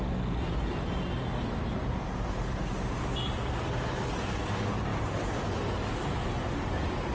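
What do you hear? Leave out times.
Steady road traffic: cars driving past, with a low engine hum.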